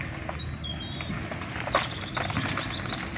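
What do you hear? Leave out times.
Birds chirping in short high calls, with a few sharp chops of a blade into a banana plant.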